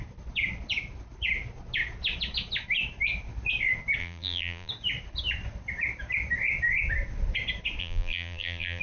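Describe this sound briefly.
Songbirds chirping and singing nonstop in quick runs of short notes, over a steady high hiss.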